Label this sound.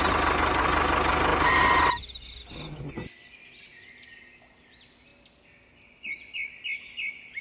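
electric motor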